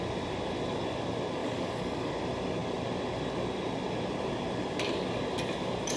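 Steady background hum with a few faint clicks near the end from a bench vise being turned slowly to press a nylon gear onto a splined steel shaft.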